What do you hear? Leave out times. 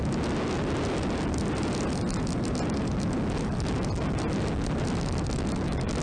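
Steady rush of wind on the microphone mixed with road and engine noise from a motorbike riding at speed.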